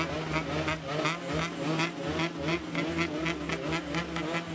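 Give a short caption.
Several Yamaha RX King 135 cc two-stroke motorcycle engines being revved hard over and over, the pitch swooping up and down.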